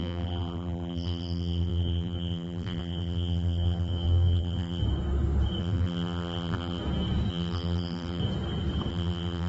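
A cricket trilling steadily on one high note, with a short break about five seconds in, over a low background rumble.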